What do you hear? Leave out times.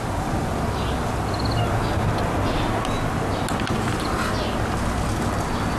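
Outdoor garden ambience.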